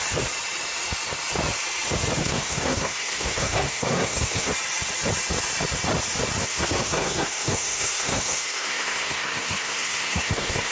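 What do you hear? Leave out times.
Plasma torch of a portable CNC plasma cutter cutting metal plate: a loud, steady hiss with a rough crackle.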